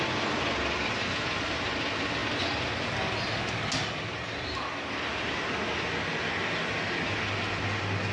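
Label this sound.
lift ambience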